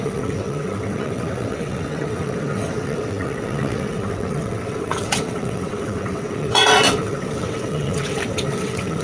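A stainless steel bowl clatters against a nonstick frying pan as fish pieces are tipped in. There is a faint click about five seconds in, then one short, loud metallic rattle about six and a half seconds in, over a low, steady background.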